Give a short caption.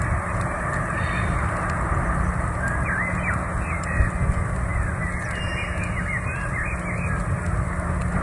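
Shallow rocky stream rushing steadily over stones, with birds calling in many short chirps throughout.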